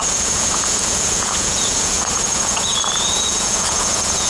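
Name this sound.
footsteps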